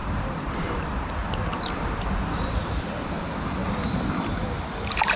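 Steady noise of the flowing river, with uneven low rumble underneath, and one short sharp rattle about five seconds in.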